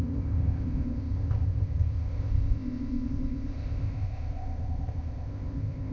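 Cat 320 excavator's diesel engine running under load, heard from inside the cab, with a hydraulic whine that swells and eases in stretches of about a second as the boom swings and the bucket dumps mud into a dump truck.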